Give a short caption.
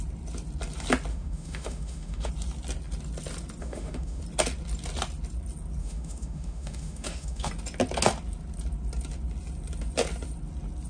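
Small metal jewelry chains and charms clinking and rattling as they are handled and untangled, with sharp clicks scattered throughout, over a steady low hum.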